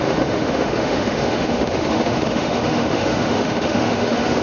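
Steady cabin roar of a Boeing 737-700 climbing out after takeoff: its CFM56 jet engines and the rushing airflow heard through the fuselage at a window seat, with a faint thin whine above the roar.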